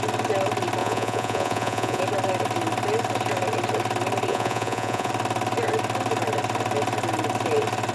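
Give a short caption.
Film projector running: a steady motor whirr with a constant hum.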